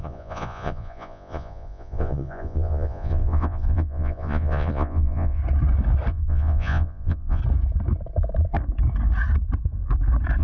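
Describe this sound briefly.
Water sloshing and rumbling against a camera moved through shallow seawater among seagrass, with frequent scrapes and knocks from handling.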